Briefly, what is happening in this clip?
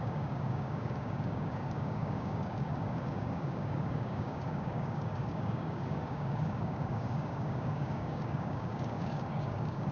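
Steady cabin noise of an Airbus A330-300 climbing after take-off: the engines and the rush of air, heard from inside the passenger cabin, an even low drone.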